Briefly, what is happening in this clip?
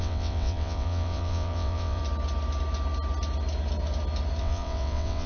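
Class 67 diesel-electric locomotive passing slowly at close range, its two-stroke V12 diesel engine running with a strong low rumble and a fast, even beat, and a faint steady whine over it.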